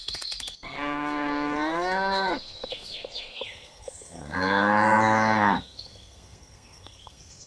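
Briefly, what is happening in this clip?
Cattle mooing.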